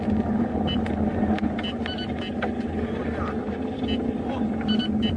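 Steady engine, road and wind noise heard from inside a car moving at highway speed, with scattered light clicks and a few brief high-pitched tones.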